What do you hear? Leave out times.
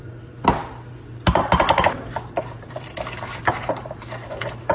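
Kitchen handling noises: scattered clicks and clatters of a plastic food storage container and utensils being handled on a countertop.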